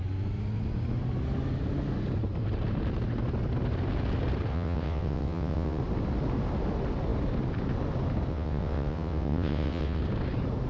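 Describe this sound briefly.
Vehicle engine running under changing load.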